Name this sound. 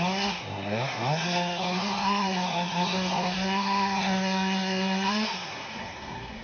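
chainsaw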